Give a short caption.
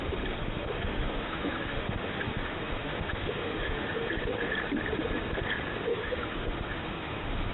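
Underwater ambience picked up by a submerged camera: a steady hiss with many small irregular clicks and crackles and a few short bubbling blips.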